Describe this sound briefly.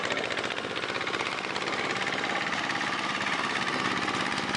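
Single-cylinder diesel engine of a Kubota two-wheel walking tractor running steadily with a rapid, even knock as it hauls a trailer through deep mud.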